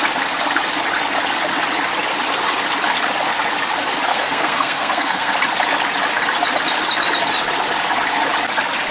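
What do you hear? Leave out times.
Steady rush and trickle of a forest stream running over rocks.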